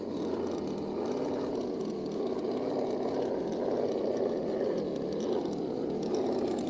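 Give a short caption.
A Vaterra Ascender RC rock crawler's electric motor and geared drivetrain whirring as it crawls over rocks.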